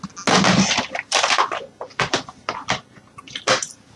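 Handling noise: a string of irregular clicks and rustles as objects are picked up and moved about close to the microphone.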